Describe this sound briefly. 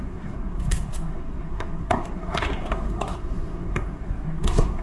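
Cooked lobster claw and knuckle shells being cracked and snapped apart by hand: scattered sharp cracks at an irregular pace.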